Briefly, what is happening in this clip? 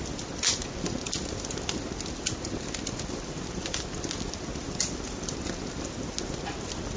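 Burning logs crackling: irregular sharp pops and snaps over a faint low hiss.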